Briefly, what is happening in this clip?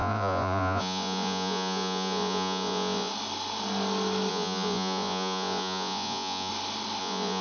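Small metal clinks of a part being fitted.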